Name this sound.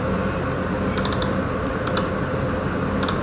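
computer keyboard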